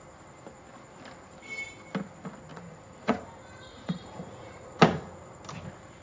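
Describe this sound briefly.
Metal subwoofer amplifier plate being set into the cabinet's back opening: a handful of knocks and clatters as it is pressed into place.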